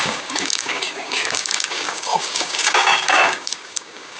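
A bag and gear being handled: rustling and crinkling, with scattered clicks and light clinks, and a denser burst of rustling about three seconds in.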